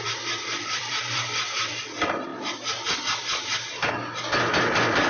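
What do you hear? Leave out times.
Power hammer with its motor running in a steady hum while the ram strikes a steel bar between flat dies in repeated blows.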